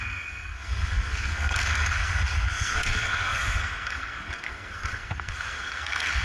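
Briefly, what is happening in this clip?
Ice hockey skates scraping and carving across the ice, with sharp clacks of sticks against the ice and puck, picked up by a helmet-mounted camera with wind rumble on its microphone.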